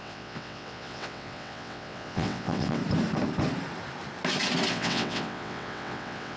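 A quick run of about six heavy low thumps, then about a second later a short, loud, hissing crash that dies away.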